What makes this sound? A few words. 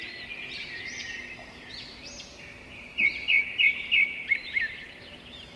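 birds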